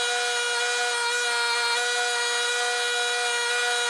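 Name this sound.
bench grinder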